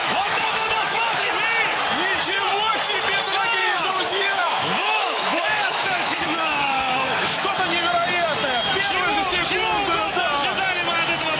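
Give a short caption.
A large arena crowd cheering and shouting after a knockout, with many voices overlapping in a continuous din and scattered sharp clicks.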